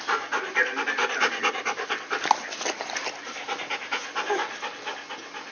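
A Belgian Tervuren shepherd dog panting rhythmically with its mouth open.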